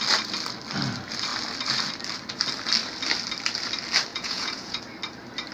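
White courier wrapping being torn open and crumpled by hand: a dense, continuous crinkling crackle of many small snaps, easing off near the end.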